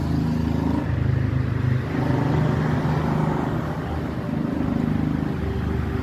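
A motor vehicle engine running steadily close by, a low hum under a wash of street noise.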